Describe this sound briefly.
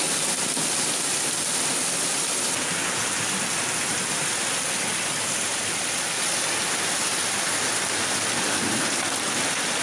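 Heavy rain pouring steadily onto a flooded road.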